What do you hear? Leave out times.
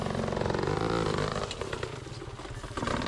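Dirt bike engine running under throttle on the trail.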